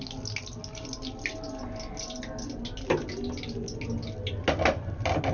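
Potato fries deep-frying in hot oil in a wok: a steady sizzle full of small crackles and pops, with a few sharp knocks about two and a half seconds in and again near the end.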